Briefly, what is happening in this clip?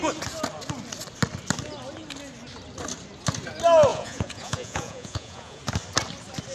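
A basketball bouncing on a hard outdoor court in irregular knocks.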